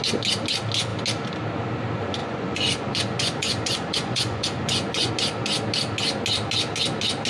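Rapid back-and-forth scraping of a gas furnace's metal flame sensor rod by hand, about six quick strokes a second, cleaning the buildup off the sensor. The strokes stop for about a second and a half near the start, then resume.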